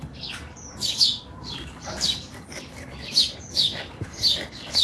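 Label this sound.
bird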